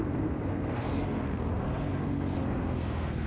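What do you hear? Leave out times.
Honda 250 four-stroke motocross bike engine heard from on the bike while riding a dirt track.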